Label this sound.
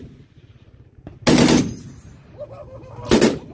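machine gun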